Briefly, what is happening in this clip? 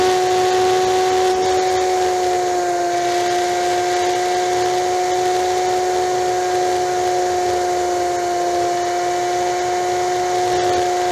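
Honda Magna V4 motorcycle engine at highway cruising speed.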